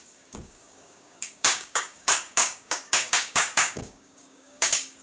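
Hands clapping and slapping out a quick beat, about three to four sharp hits a second, beginning near one and a half seconds in. The hits pause briefly and come back near the end.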